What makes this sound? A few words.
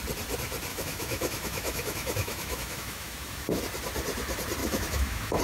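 graphite stick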